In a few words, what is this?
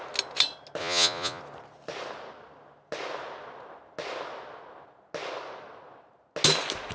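rifle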